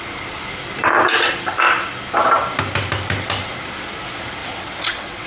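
Kitchenware clinking against ceramic dishes: a cluster of knocks and scrapes, then about five quick sharp clicks, and one faint click near the end.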